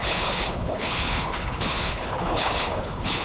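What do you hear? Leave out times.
Aerosol can of primer filler spraying in a long run of short hissing bursts, each cut off by a brief pause, keeping an even pace throughout.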